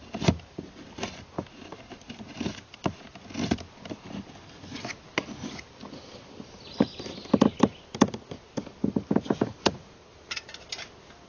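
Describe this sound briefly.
Irregular clicks, knocks and scrapes of hand work on a birch bark canoe's wooden gunnel cap: the wood being handled against the gunwale and worked with a knife.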